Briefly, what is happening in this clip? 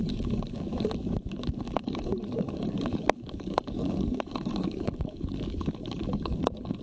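Muffled underwater rumble and gurgle of water moving around the microphone, with scattered sharp clicks.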